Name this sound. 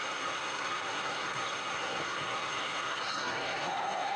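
lathe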